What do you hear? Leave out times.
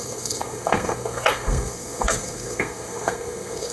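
Beads clicking and tapping against each other and the work surface as a strung bracelet is handled: five light clicks spread out.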